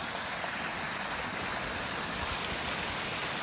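Small mountain spring waterfall pouring over rocks: a steady, even rush of falling and splashing water.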